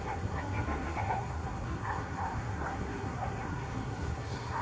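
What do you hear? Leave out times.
Coyotes contact calling.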